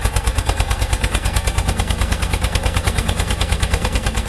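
Tractor engine running with a rapid, even chugging, about ten beats a second, over a steady low hum.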